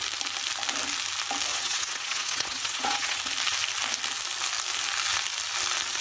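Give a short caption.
Chopped onion and green capsicum sizzling in hot oil in a nonstick pan, stirred with a wooden spatula: a steady hiss with scattered scrapes and taps of the spatula against the pan.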